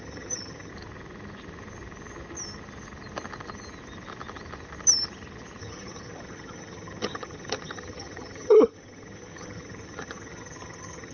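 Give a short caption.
Steady chorus of insects and frogs calling, with several unbroken high tones.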